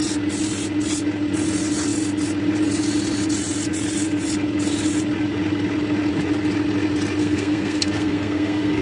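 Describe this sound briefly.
Wood lathe running with a steady hum while a tool or abrasive scrapes against the spinning paduk blank. The scraping comes and goes in passes.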